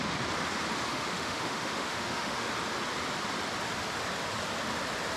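Fast river water rushing steadily past the bank.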